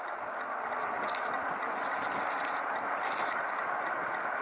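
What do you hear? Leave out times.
Recumbent bicycle on the move.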